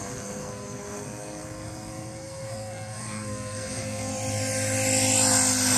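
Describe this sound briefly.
Electric Blade 450X RC helicopter in flight, its rotor and motor whine rising and falling in pitch as it manoeuvres. It fades as it flies farther out.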